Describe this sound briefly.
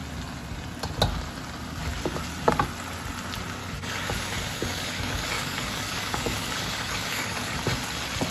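Onions and whole crabs sizzling in a stainless steel wok.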